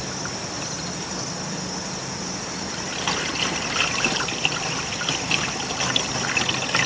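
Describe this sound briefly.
Liquid poured from a stainless steel stockpot through a plastic funnel into a glass carboy, trickling steadily, over a steady hum.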